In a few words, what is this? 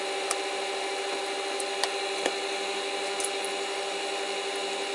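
angle grinder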